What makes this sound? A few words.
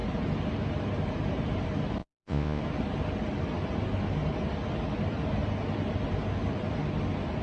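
background noise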